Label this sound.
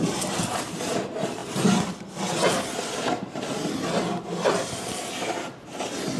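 hand plane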